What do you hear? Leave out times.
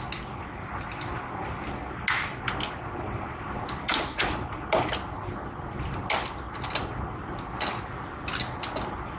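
Light, irregular metal clicks and taps of hand tools working a bolt on a throttle bracket: a long T-handle hex wrench is set into the bolt head and turned, with a dozen or so sharp clicks at uneven intervals.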